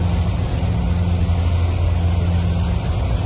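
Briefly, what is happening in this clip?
Steady cabin drone of a twin-turboprop Antonov An-26 in flight: a deep, even engine-and-propeller hum with a slow, regular throb in its upper tones, over a broad rush of air noise.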